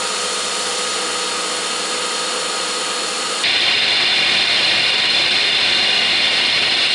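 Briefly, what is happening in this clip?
Metal lathe running and a turning tool cutting a stainless steel bar.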